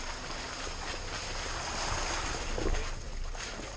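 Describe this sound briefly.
Jeep Wrangler crawling slowly over a rocky dirt trail: a steady low engine rumble under the tyres crunching over rocks and leaves, with a few sharp knocks and wind noise on the side-mounted microphone.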